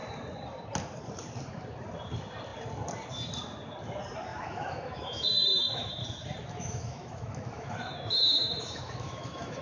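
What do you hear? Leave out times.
Indoor volleyball rally in a large hall: the ball being struck, sneakers squeaking on the sport-court floor, and players calling out over a steady hum of voices from the surrounding courts.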